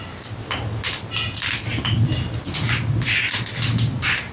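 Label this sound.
ladle on pan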